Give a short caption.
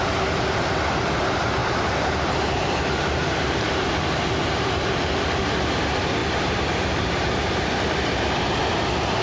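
A large railway track maintenance machine, a ballast cleaning machine, working on the line: loud, steady engine and machinery noise.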